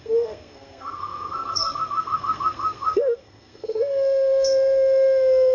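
Puter pelung, a long-voiced Barbary dove (Streptopelia risoria), calling: a rapid rolling trill of about five pulses a second, a short pause, then one long steady coo held for about two seconds that drops in pitch at its end. Two tiny high chirps are heard in between.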